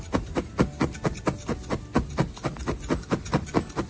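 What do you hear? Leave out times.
Felting needle stabbing again and again into a layer of wool on a felting pad.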